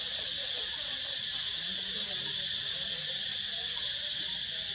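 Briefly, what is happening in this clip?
Forest insects droning in a steady, high-pitched chorus that does not change.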